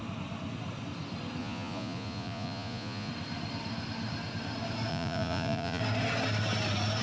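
Mitsubishi truck's diesel engine running under power, growing steadily louder as the truck approaches and pulls past.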